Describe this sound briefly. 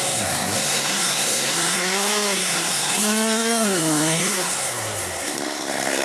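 Two-stroke petrol chainsaw sawing a slice off a tree stump.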